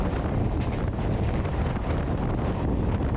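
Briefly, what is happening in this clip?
Wind buffeting the microphone as it is held outside a moving electric local train, over the train's steady running noise on the track.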